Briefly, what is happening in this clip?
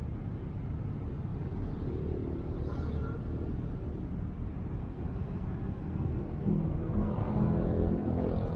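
Street traffic: a steady rumble of engines.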